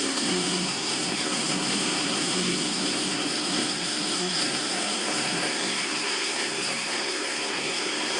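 Angle grinder cutting a steel plate blank: a steady motor whine over a continuous grinding hiss as the wheel bites into the metal.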